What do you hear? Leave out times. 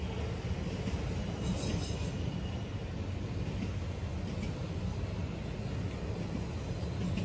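Freight train of autorack cars rolling past: a steady low rumble of steel wheels on the rails, with thin, high wheel squeals now and then.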